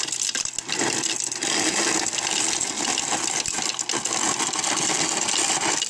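Refrigerator door ice dispenser running: the motor grinds and crushed ice clatters into a glass in a rapid rattle, stopping suddenly near the end.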